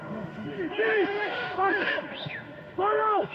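Men's voices calling out on a football pitch: a few short shouts, the clearest about a second in and again about three seconds in.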